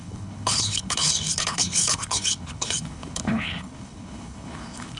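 A spoon stirring in a camp mug, with a run of clinks and scrapes for about three seconds that then stops.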